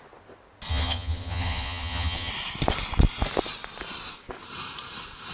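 After a second of near silence, a burning firework hisses steadily, with a few sharp pops near the middle.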